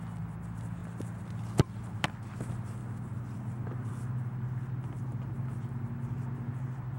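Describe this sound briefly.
Steady low hum with sharp ball smacks of goalkeeping practice cutting across it.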